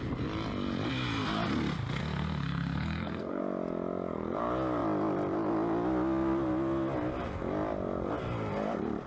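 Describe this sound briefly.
Yamaha WR450F's single-cylinder four-stroke engine revving hard under load on a steep dirt hill climb.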